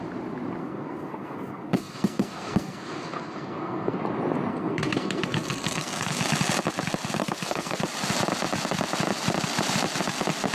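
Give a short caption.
Aerial fireworks display.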